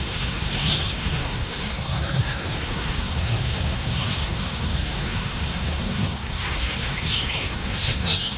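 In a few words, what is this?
birds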